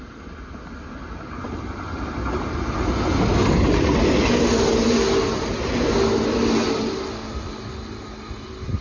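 Meitetsu 6000-series electric train running past the platform, growing louder to a peak about three to four seconds in and then fading as it moves away, with a steady hum of several tones over wheel-on-rail rumble while it is closest. A single sharp knock sounds near the end.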